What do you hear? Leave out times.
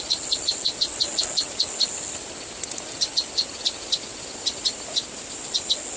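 Wildlife ambience.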